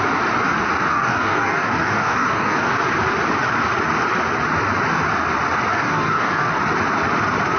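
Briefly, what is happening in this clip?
River rapids rushing over rocks: white water flowing in a steady, unbroken rush.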